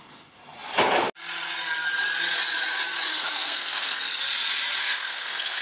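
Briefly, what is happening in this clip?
Angle grinder cutting through the steel frame of a shed, a steady grinding noise that stops and restarts abruptly several times.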